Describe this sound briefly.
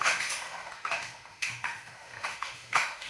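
Young children's voices talking, mixed with plastic toy building blocks clicking and clattering against each other and the tile floor as they are snapped together.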